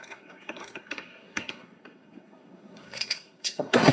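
Metal hand tools and brass tap fittings clicking and clattering as pliers work on a kitchen mixer tap being taken apart, with a run of short sharp clicks and a louder clatter near the end.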